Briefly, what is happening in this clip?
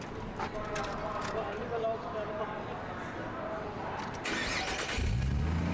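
High-powered six-cylinder car engine starting.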